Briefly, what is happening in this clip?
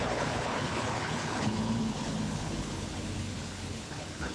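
Loaded log truck and trailer rolling past at road speed.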